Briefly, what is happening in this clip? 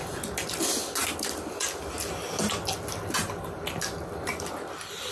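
Close mouth sounds of a person eating: irregular soft clicks and wet smacks of chewing and biting.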